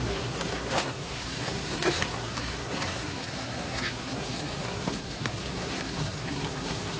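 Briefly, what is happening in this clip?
Water running and splashing on a fishing boat's deck over the steady hum of the boat's engine.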